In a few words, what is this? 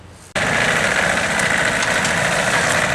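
wood board, tractor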